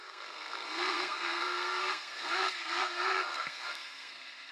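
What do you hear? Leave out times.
Motocross bike engine running hard over a dirt track, heard from on board. It revs up and down.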